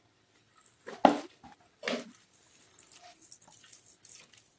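Fingers mixing rice and food on a plate by hand: faint, soft, sticky squishing, with two short louder sounds about one and two seconds in.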